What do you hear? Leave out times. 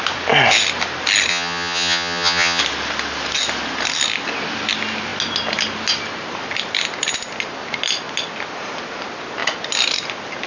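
Scattered small metallic clicks and taps at uneven intervals.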